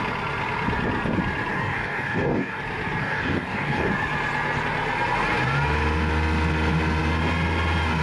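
Yamaha 100 hp four-stroke outboard motor running at idle. About halfway through it runs louder and deeper for around three seconds, then settles back to idle.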